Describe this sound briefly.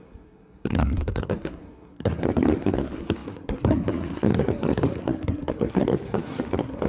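A fireworks display going off in quick volleys of bangs and crackling, with short lulls between them.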